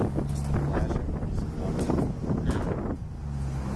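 A motor vehicle's engine humming steadily and low, with gusty wind buffeting the microphone. The gusts drop away about three seconds in while the low hum carries on.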